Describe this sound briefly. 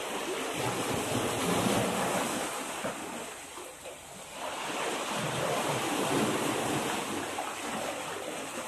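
Sea waves surging up a narrow rocky sea-cave channel and draining back.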